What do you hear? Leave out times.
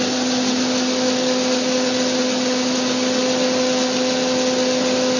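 Small electric blender grinding garlic cloves with a little water, its motor running steadily.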